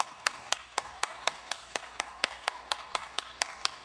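One person clapping their hands at a steady, even pace, about four claps a second.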